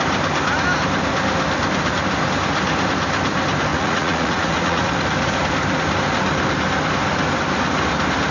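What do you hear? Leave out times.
CLAAS Crop Tiger 30 Terra Trac combine harvester running at steady working speed while its unloading auger discharges threshed paddy grain into a trolley: a loud, continuous mechanical din that holds even throughout.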